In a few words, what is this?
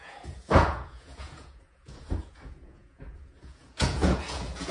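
flooring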